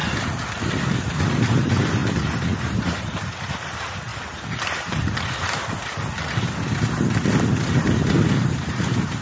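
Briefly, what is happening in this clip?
Wind buffeting the microphone of a camera carried by a skier going downhill, swelling and fading in gusts, with skis scraping over hard, wind-crusted snow.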